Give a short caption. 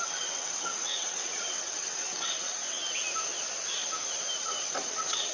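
A steady, high-pitched insect trill under small birds calling in repeated short chirps.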